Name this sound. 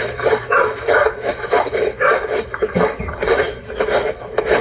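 dog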